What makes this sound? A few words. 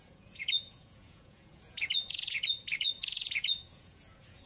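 bird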